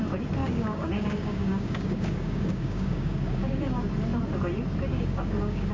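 Steady low hum inside a Boeing 777-200 airliner cabin during pushback, with indistinct voices talking over it.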